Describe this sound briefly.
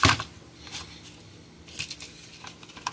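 Plastic mower discharge chute handled on a cardboard-covered bench: a few light knocks and clicks.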